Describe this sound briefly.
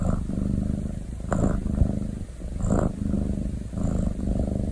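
A cat purring softly and steadily.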